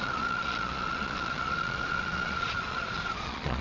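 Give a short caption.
Electric motor and gears of a Maisto radio-controlled monster truck whining as it drives, the pitch rising as it speeds up and falling as it slows, over the rumble of its tyres on the ground.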